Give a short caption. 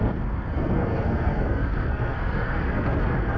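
Steady wind buffeting on the microphone of a road racer's camera at racing speed, a loud rushing that does not let up.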